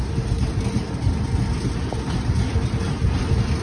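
2ES6 'Sinara' electric freight locomotive approaching with its train: a steady low rumble with a faint steady hum above it.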